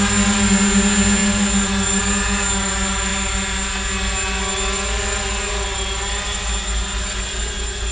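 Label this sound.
quadcopter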